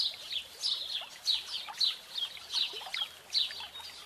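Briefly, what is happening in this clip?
Many small birds chirping rapidly and continuously in a high-pitched chorus.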